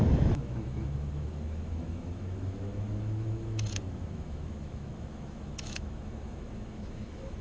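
Sony A7II camera shutter firing twice, a sharp click about four seconds in and a quick double click about six seconds in. Street traffic underneath: a loud low rumble that cuts off about half a second in, then a steady low engine hum that fades after about four seconds.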